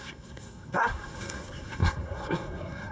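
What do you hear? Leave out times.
A dog barking.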